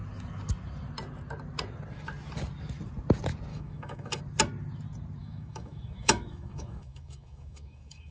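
Irregular sharp metallic clicks and clinks, roughly one a second, from the CV axle's inner flange and its bolts being turned and handled by hand, over a low steady hum that stops about seven seconds in.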